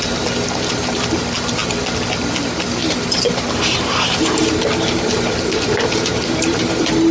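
Light, scattered clicks and taps of chopsticks against an earthenware ttukbaegi pot while eating, with two sharper taps near the end.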